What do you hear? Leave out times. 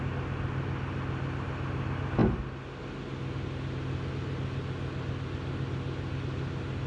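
A steady mechanical hum runs throughout.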